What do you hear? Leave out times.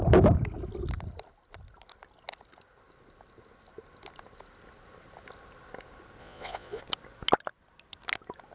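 Water heard underwater through a camera housing.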